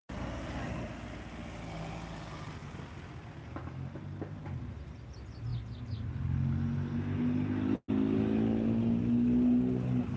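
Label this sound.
car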